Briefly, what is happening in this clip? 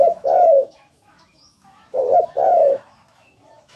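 Spotted dove cooing: two coo phrases, each of two parts.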